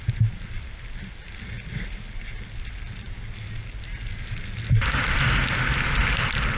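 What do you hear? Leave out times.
Snowboard sliding through snow, with wind rumbling on the action camera's microphone.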